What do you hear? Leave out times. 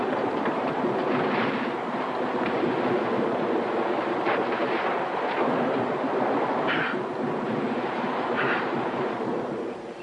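Galloping team of horses: hooves and wheels make one loud, continuous rumbling din.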